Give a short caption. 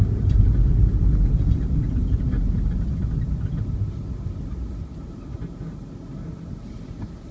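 Low road and engine rumble heard inside a moving car's cabin.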